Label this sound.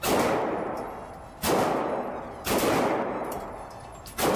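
pistol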